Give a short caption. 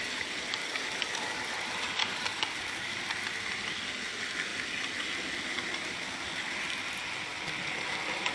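N gauge model train running along the track, heard from a camera riding on it: a steady whirring hiss from its motor and wheels, with scattered small clicks.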